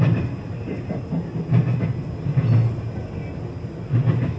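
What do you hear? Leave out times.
Freight train of autorack cars rolling past.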